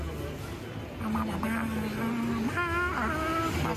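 City street traffic rumble. From about a second in there is a held tone that jumps higher with a wavering stack of overtones about three seconds in.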